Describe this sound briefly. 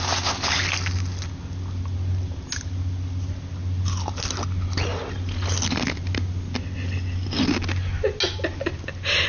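Crunching and chewing of Kellogg's Frosties cereal, many short sharp crunches one after another.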